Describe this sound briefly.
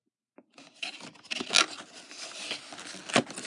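Cardboard advent calendar doors being torn open, with scratchy tearing and scraping of cardboard under fingers. It comes in four bursts with short pauses between.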